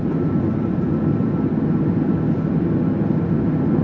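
Steady road and wind noise inside a car cabin while driving on a highway, with a faint steady high whine.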